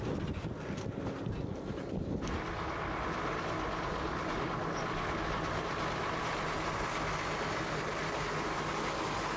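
Uneven, gusty rumbling for about three seconds, then the steady drone of heavy container trucks driving past on an asphalt road, engine and tyre noise blended together.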